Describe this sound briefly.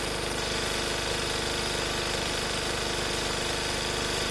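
1994 Lister Petter AD1 single-cylinder air-cooled diesel engine running steadily at its governed 3000 rpm, driving a 5 kVA Markon alternator.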